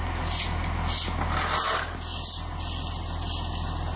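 Loader's diesel engine idling steadily, with a shovel and a rake scraping sawdust off the asphalt in short strokes about twice a second.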